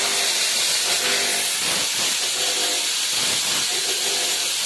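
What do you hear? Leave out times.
Big Dipper 1500-watt fog machine spraying fog: a loud, steady hiss of heated fog fluid jetting from its nozzle.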